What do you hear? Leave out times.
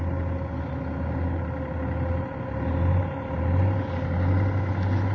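Diesel engine of a Scania 440 6x6 tractor unit running steadily as it hauls a heavy lowboy trailer carrying an excavator, heard from inside a car.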